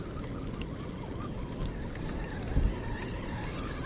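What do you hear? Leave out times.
Wind buffeting the microphone in a steady low rumble, under the faint whir of a spinning reel as a small whiting is reeled up to the pier.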